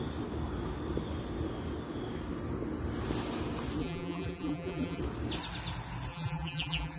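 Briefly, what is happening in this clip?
Insects trilling steadily in a faint high chorus.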